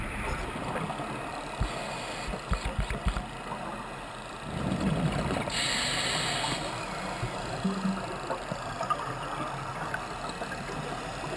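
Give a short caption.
Muffled underwater noise heard through a GoPro dive housing.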